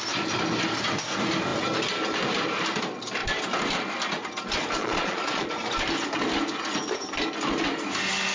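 Metalworking machines running with a busy metallic clatter of sharp clicks and a few dull thuds: a drill press boring holes in steel oil-filter end plates and a power press stamping them.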